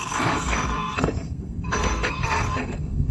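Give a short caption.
Electric motor and drivetrain of a scale RC rock crawler whining as it creeps up rock, several steady high tones over a low grinding rumble.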